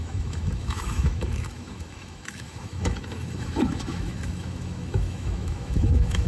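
Wooden hive frames and a hive tool knocking and clicking a few times while a beehive is worked, over a low steady rumble.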